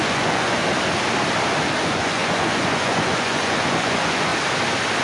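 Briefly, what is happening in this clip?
Indigo 10000 wala firecracker garland bursting: thousands of small crackers going off so fast that the bangs merge into one loud, dense, continuous crackle.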